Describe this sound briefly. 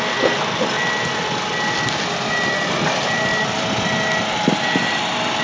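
Ponsse Elephant King forwarder's engine running steadily as the machine drives, with its reversing alarm beeping in a steady repeating pattern. A few sharp knocks come through.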